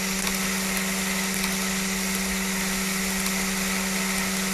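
Steady low electrical hum with a faint hiss behind it, and a single faint click about half a second in.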